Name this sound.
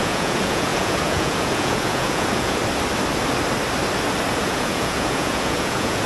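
river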